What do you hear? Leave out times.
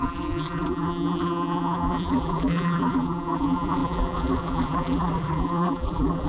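Motocross dirt bike engine running hard, its pitch sweeping up and dropping back over and over as the throttle opens and closes around the track.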